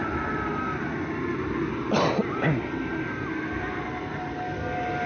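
Steady whir of an airblown inflatable's blower fan, with a person coughing sharply about two seconds in, followed by two smaller coughs.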